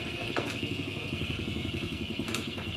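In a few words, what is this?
washing machine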